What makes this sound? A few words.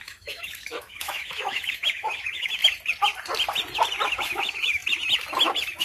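duckling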